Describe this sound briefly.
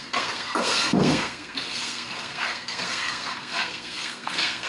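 Dishes and cutlery clattering as they are handled on a kitchen counter: scattered knocks and clinks.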